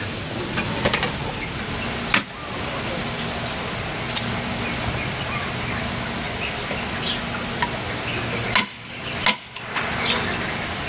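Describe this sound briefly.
Wood-carving tools knocking on wood in an open-air workshop: faint, regular taps over a steady background noise.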